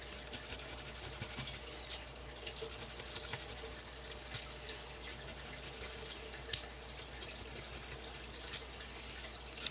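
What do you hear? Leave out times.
A coin scratching the coating off a paper lottery scratch-off ticket: faint scraping with a few sharp little clicks, over a steady background hiss.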